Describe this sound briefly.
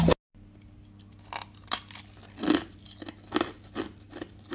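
Ice being bitten and crunched between the teeth: many sharp, crisp crunches in quick succession over a steady low hum.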